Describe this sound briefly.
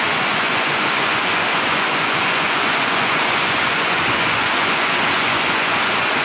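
Heavy typhoon rain pouring down steadily, a loud, even hiss without let-up.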